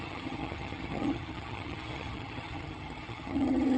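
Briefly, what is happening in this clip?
Dirt bike engine revving up and dropping back again and again as the throttle is worked, heard from the rider's helmet, with a steady low rumble underneath.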